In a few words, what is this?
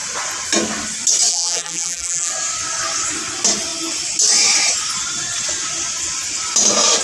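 frying pan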